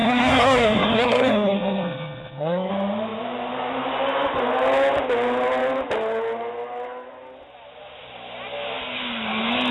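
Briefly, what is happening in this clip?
Rally cars driving past at racing speed, engines revving hard, with the pitch rising and falling through gear changes and braking.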